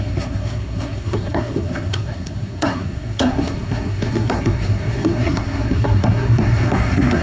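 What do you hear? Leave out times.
Hard plastic rubbing, scraping and clicking as hands press a new valve and its blue push-fit tubing into place in a reverse-osmosis filter's plastic housing. The sounds are irregular.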